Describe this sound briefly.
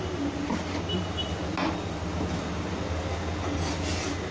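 Stainless-steel mixer-grinder jar being handled, lifted off the grinder base and set down on a stone counter: a handful of separate sharp knocks and clinks over a low steady hum.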